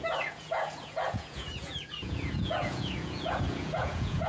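Chickens clucking in short, falling calls, about two a second. About halfway through, a low motor-vehicle engine rumble starts underneath.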